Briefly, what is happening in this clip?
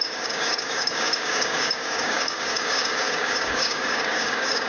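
Metal lathe running with a carbide boring bar taking an interrupted cut, cleaning braze out of a cast-iron lever casting in a four-jaw chuck, with an even, rhythmic ticking as the tool meets the part each turn.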